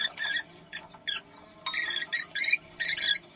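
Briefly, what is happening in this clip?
Wooden rolling pin and rolling board (belan and chakla) squeaking with each stroke as roti dough is rolled out.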